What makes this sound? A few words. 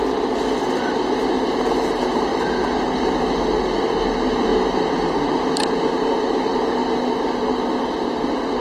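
ambient noise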